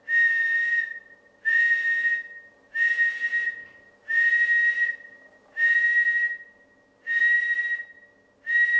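A man whistling one steady note over and over into a transceiver microphone, about eight whistles of roughly a second each. The whistling is the test signal that keys the transmitter and drives a linear amplifier up to full output for a power test.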